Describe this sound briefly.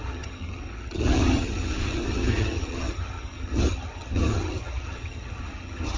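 Dirt bike engine revving up and down again and again as the throttle is worked on a tight trail, with knocks and clatter from the bike over rough ground. A steady low rumble, wind on the helmet camera's microphone, runs underneath.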